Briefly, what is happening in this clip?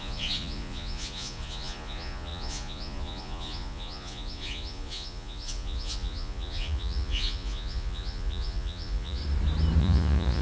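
Diesel railcar approaching.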